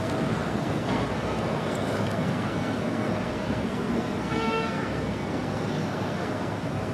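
Triple Mercury 450R outboard engines on a passing Nor-Tech center-console boat, running at low speed with the hull wash splashing, a steady rumble and hiss. A short pitched note sounds briefly about halfway through.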